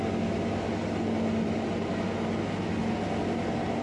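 Steady indoor machine hum with a low drone, unchanging throughout.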